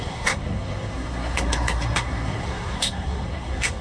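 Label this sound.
traffic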